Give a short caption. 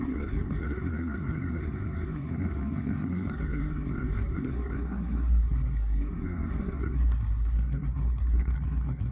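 Polaris snowmobile engine, loud and close, revving up and down over and over as it is ridden, with a few brief drops in throttle.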